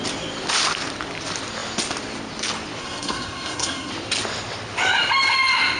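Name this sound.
rooster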